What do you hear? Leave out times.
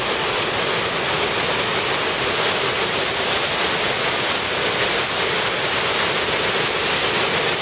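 Whitewater of the Coquihalla River rushing through a narrow rock gorge: a loud, steady rush of water.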